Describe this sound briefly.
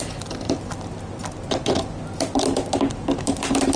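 A budgerigar's claws clicking and tapping on the plastic of a drink-bottle tunnel as it walks along inside.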